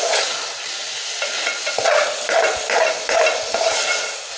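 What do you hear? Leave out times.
Beef sizzling as it fries in a metal pot while a spoon stirs and scrapes it.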